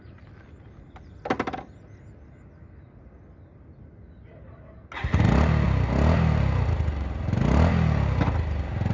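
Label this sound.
motorcycle engine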